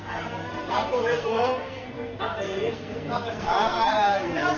Binyamin mi-Tudela St, Acre, Israel - Falefel shop in Acre
Falefel shop in Acre